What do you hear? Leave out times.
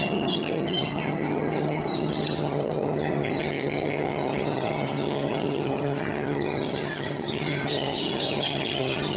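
Woodland birdsong: several birds chirping and warbling in short repeated phrases over a steady low rushing background noise, with a few faint clicks.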